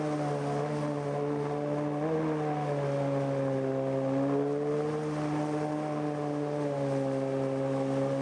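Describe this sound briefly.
Tohatsu M50D2S 50 hp two-stroke outboard with a water-jet unit running hard under load, pushing the boat upstream through a shallow rapid. The engine note holds steady, with its pitch briefly jumping up and back down several times.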